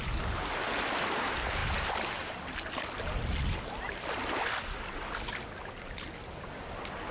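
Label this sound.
sea waves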